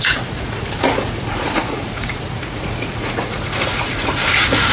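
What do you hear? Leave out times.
Close-miked chewing of a crisp fried fruit pie.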